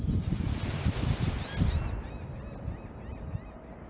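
Outdoor beach ambience: uneven low rumble of wind on the microphone, a brief swell of hiss in the first half, then a quick series of short bird chirps about halfway through.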